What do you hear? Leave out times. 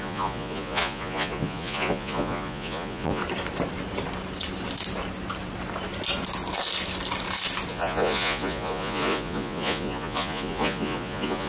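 A person chewing and biting barbecued chicken close to the microphone: irregular short clicks and crunches.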